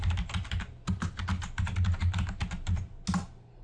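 Typing on a computer keyboard: a quick run of keystrokes for about three and a half seconds, with one louder keystroke near the end.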